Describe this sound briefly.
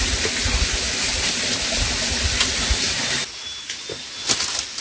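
Footsteps in rubber boots crunching over dry bamboo leaves and twigs on a rocky streambed, with rustling litter and sharp cracks of twigs.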